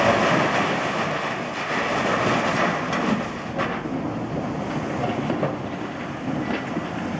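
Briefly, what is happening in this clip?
Liebherr 954 crawler excavator's diesel engine running under load while it dumps a bucket of quarry rock into an articulated dump truck's steel body.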